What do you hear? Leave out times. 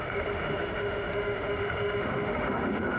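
Scuba diver breathing through a regulator, heard underwater through the camera housing.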